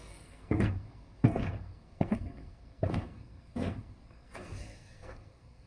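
Footsteps on steps: about seven evenly spaced thuds, a little under a second apart, each dying away quickly.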